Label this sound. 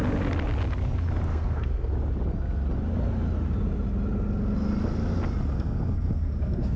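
engine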